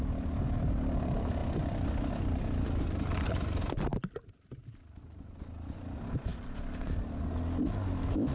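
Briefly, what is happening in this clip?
Dirt bike engine on a trail ride, revving up and down as the throttle is worked.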